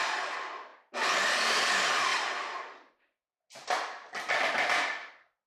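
Small food processor motor whirring in two pulses, each winding down, as the blade cuts cold butter into a flour mixture. About three and a half seconds in, a short clatter of plastic clicks and knocks as the lid and feed tube are twisted off the bowl.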